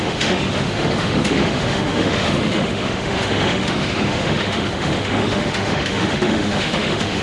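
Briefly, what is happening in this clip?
Stone-crushing plant running: a jaw crusher and belt conveyors carrying crushed rock, a steady, dense clatter and rattle of stones and machinery.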